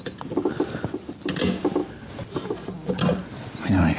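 Cutting pliers working a cracked rubber coolant hose off the metal nipple of an overflow tank: small clicks and rubbing, with two sharp snaps about a second and a half apart.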